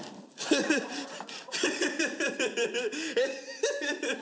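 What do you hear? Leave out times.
A string of separate knocks and clatter, like kitchen work.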